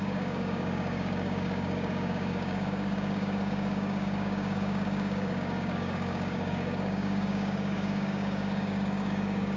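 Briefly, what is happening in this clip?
Kubota BX23S subcompact tractor's small diesel engine running steadily while its loader and grapple lift a heavy log.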